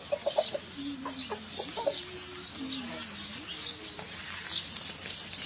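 Chickens clucking: a quick run of short clucks in the first second, then a long low wavering call lasting about three seconds, over faint high chirps repeating about twice a second.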